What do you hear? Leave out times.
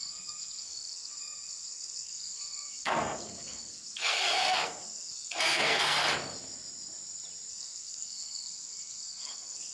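Steady high-pitched insect chorus with scattered small bird chirps.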